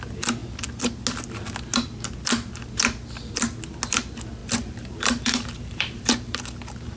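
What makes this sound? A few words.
slime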